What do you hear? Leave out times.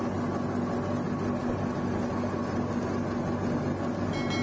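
Tractor-driven wheat thresher running steadily, its drum and V-belt drive turned by the tractor's PTO shaft.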